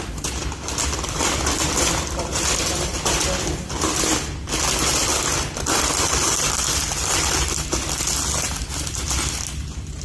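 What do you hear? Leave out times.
Wrapping material being crinkled and rustled by hand as Christmas tree ornaments are wrapped up for storage, an uneven run of crackles and rustles.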